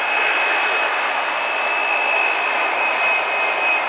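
Jet airliner's engines running as it taxis past close by: a steady rush with a thin high whine over it.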